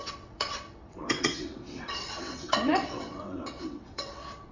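A utensil scraping and knocking against a metal frying pan as tomato sauce is scraped out of it into a glass baking dish, with several sharp clanks between the scrapes.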